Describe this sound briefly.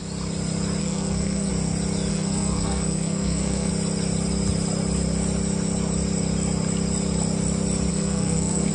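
Countryside ambience of insects chirping.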